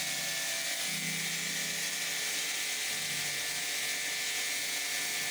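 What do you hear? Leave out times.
Electric pressure washer spraying a jet of water onto a car's body panels: a steady hiss with the machine's motor hum.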